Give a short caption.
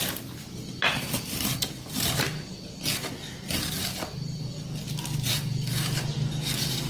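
Knife scraping kernels off fresh corn cobs in irregular strokes, kernels dropping onto a metal tray.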